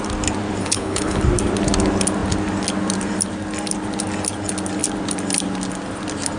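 Hand deburring tool scraping and clicking in a freshly drilled hole in a chrome steel handlebar: a run of small, irregular metallic clicks, over a steady low hum.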